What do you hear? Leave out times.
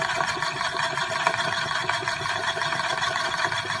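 Euler's disk spinning and rolling on its edge on its mirrored base, making a steady, rapid whirring rattle.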